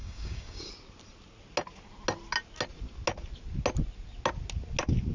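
Firewood being chopped: about nine sharp strikes on wood, roughly two a second, starting about one and a half seconds in.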